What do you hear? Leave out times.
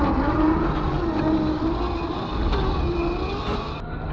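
A 1/10-scale RC crawler's electric motor and geared drivetrain whining as it crawls over wet river rocks towing a trailer. The pitch wavers up and down with the throttle, and there are a few light clicks.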